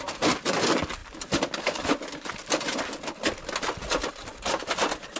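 Wheelbarrow rattling and jolting over a rough stony track, with crunching steps on loose rock: irregular clattering knocks, several a second.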